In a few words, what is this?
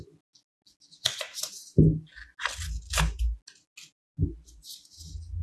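scissors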